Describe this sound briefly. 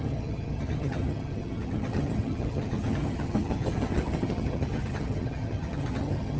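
Freight train of tank cars rolling steadily past at speed: a continuous loud rumble of steel wheels on rail with a regular clickety-clack as the wheels pass over the track.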